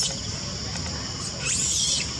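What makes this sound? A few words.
animal calls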